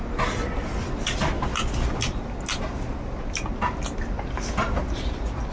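Close-miked mouth sounds of a person chewing a mouthful of Manipuri singju salad eaten by hand, with irregular short crunches and wet clicks a few times a second.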